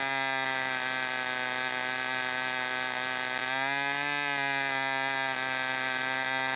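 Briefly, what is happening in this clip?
New Super Tigre two-stroke glow engine for a control-line model airplane, running on a test stand with a steady note.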